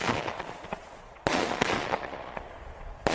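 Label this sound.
firework battery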